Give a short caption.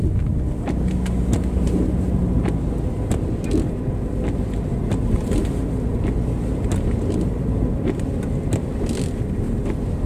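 Road and engine noise heard from inside a car driving slowly on a snow-covered road, with scattered small clicks and ticks.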